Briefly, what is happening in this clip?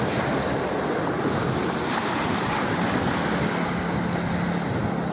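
Strong wind buffeting the camcorder's microphone: a steady rushing noise that swells and eases in gusts, with choppy water washing along the shore.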